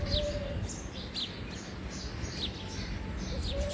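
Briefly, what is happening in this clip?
Birds chirping in a busy, overlapping chorus.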